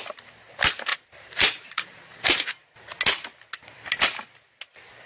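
Hand-squeezed staple gun driving staples through a squirrel hide into plywood: about six sharp snaps, one every second or less, some with a quick second click, stopping about five seconds in.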